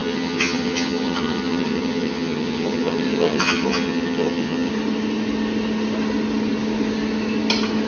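A spoon knocking and pieces of marinated bottle gourd dropping into a metal air fryer basket: five short light knocks at uneven intervals, over a steady low electrical hum.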